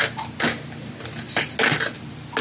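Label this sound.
playing cards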